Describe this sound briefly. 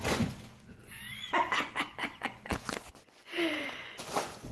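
Cats playing at a cardboard box.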